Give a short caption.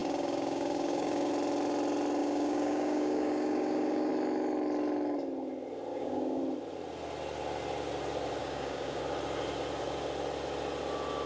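A Humvee's 6.2 L LS3 V8 and drivetrain, heard from inside the cab while driving, with a steady hum of engine and road noise.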